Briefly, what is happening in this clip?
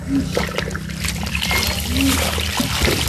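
Wet mud being chopped and scraped with a hand digging tool at a burrow in a muddy bank, with squelching and splattering of muddy water.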